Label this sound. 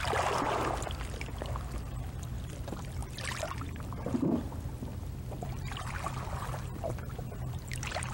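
water lapping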